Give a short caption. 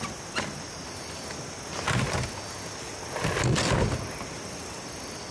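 A few scattered knocks and scrapes.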